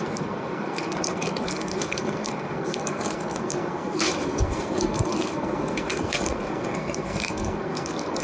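Plastic courier mailer bag being torn open and crumpled by hand: irregular small crackles and rustles, with one sharper, louder snap about four seconds in and a flurry of crackling near the end.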